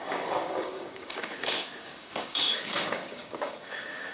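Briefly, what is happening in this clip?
A soft fabric suitcase being handled and shifted on a wooden floor: rustling and scraping.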